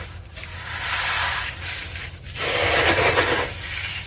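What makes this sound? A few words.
cornstarch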